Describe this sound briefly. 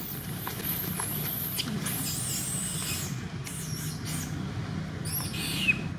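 Long-tailed macaque screaming loud in high-pitched squeals, the distress screams of a monkey under attack.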